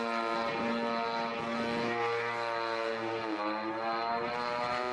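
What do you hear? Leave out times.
Extreme Flight 85-inch Extra 300 EXP radio-controlled aerobatic plane flying, its motor and propeller running continuously. The pitch holds steady for long stretches and falls and rises again a few times.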